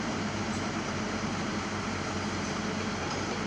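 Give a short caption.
Heavy diesel engine of a UD Trucks Quester self-loader truck running steadily at the loading site.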